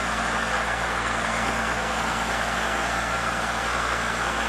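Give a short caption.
Truck-mounted core drilling rig's engine and hydraulics running steadily at a constant speed, an even, unchanging machine hum.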